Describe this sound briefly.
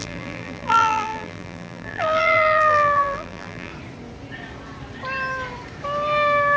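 Domestic cats meowing for food.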